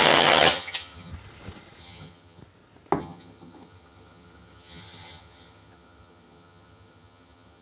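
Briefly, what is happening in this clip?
Can of compressed-air duster held upside down and spraying onto a heated stainless steel fridge door to shock-cool the dented metal: four hissing bursts.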